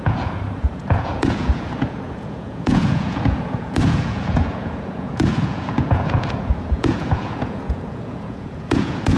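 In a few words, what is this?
fireworks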